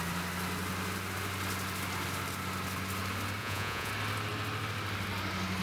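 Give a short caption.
Bitimec single-brush wash machine running.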